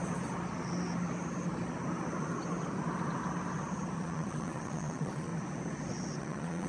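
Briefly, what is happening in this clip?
Outdoor ambience.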